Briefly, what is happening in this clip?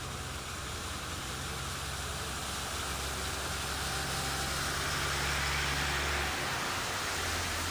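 Tanker truck's engine running as it drives through floodwater across the road.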